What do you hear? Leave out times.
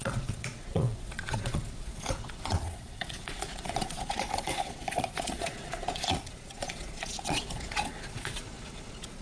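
Irregular clicks and taps of a glazed ceramic skull being pried and popped out of a silicone rubber mold by hand, the silicone snapping and rubbing against the ceramic.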